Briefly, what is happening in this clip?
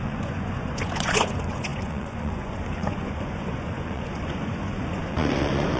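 Swollen river in runoff, rushing steadily.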